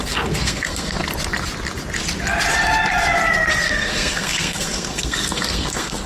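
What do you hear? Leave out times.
Cats eating wet food from plastic trays: close-up wet chewing and smacking, with many small clicks.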